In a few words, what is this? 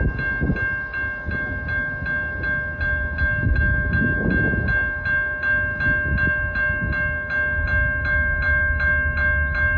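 crossing bell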